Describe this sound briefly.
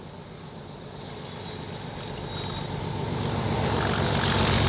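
A locomotive running light, its low engine rumble growing steadily louder as it approaches.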